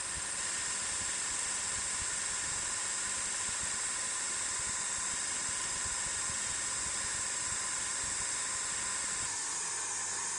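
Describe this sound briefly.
Old bench-mounted motor running a spinning abrasive wheel.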